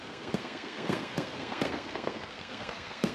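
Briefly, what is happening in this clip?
Fireworks display.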